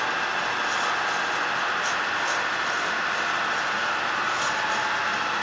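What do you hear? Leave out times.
Skoda car running steadily on a roller test stand, its driven wheels spinning on the rollers: a continuous, even rolling hum and whine with the engine running underneath.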